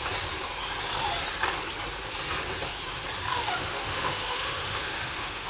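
Scalextric slot cars racing around a plastic track: a steady whir and rumble of their small electric motors and wheels running over the track.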